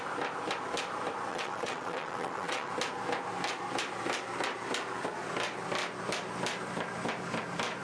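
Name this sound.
truck engine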